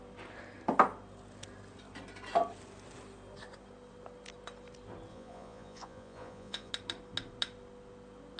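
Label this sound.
kitchen utensils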